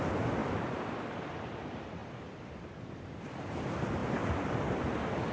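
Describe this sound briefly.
Ocean surf breaking on a shore.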